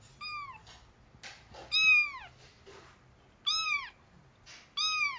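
Very young kitten mewing four times, about a second and a half apart, each high-pitched cry rising and then falling.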